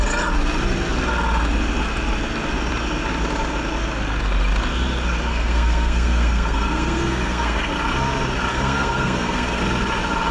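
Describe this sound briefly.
Kawasaki JS550 jetski's two-stroke twin engine running steadily under way, with the rush of water spray off the hull.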